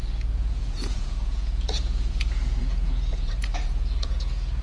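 A metal spoon scraping and tapping in a non-stick frying pan of hot oil while fried bits are scooped out, giving a few sharp scattered clicks. Under it runs a steady low hum.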